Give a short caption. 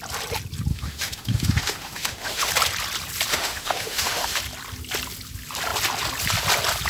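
Water splashing and sloshing in quick, irregular bursts, as from hands or bodies moving through shallow water while catching fish.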